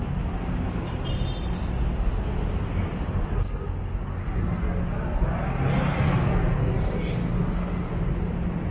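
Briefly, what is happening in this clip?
Road traffic from the street below: a steady rumble of passing cars and trucks.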